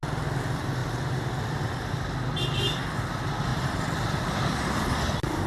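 Street traffic noise: a steady mix of motorbike and car engines and road hiss, with a short high-pitched beep about two and a half seconds in.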